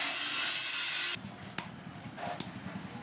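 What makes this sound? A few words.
cut-off saw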